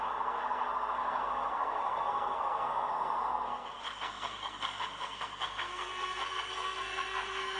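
Model diesel multiple unit's sound-decoder engine running steadily as it pulls away. About three and a half seconds in it gives way to the sound of a model Ivatt Class 2MT steam tank locomotive approaching, a run of quick beats, with a steady tone joining about two seconds later.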